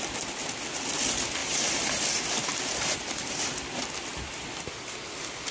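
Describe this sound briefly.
Dry sticks, stalks and dead leaves rustling and crackling as they are handled and bundled, with irregular crisp snaps and rustles that come and go, louder in a few clusters.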